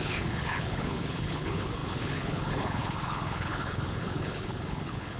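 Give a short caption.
Steady low rumble of outdoor background noise.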